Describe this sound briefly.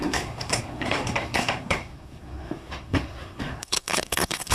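Rapid small metallic clicks and rattles as tooling is handled at a bench milling machine.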